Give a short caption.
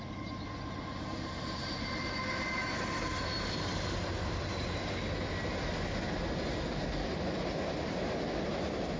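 Norfolk Southern freight train with three diesel locomotives approaching and passing: a low engine rumble grows steadily louder.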